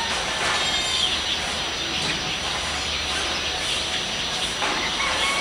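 Dawn chorus of many small birds chirping and twittering over a steady background of outdoor ambience, with a few clearer whistled notes standing out about half a second in and again near the end.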